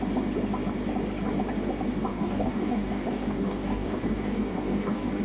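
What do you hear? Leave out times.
Steady bubbling and trickling of aquarium water from the tank's filtration and aeration, with a constant low hum underneath.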